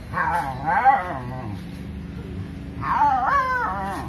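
Dog giving two long, wavering crying barks, about a second each, the second about three seconds in: distressed, territorial calling to drive a monkey away.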